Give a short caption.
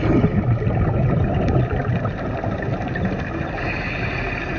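A boat's engine running steadily at an even speed.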